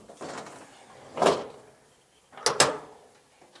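Hinged metal sideboard extension on a tipper trailer being swung up by hand: a swelling rush of noise as it swings, then two sharp clacks close together near three seconds in as it closes into place.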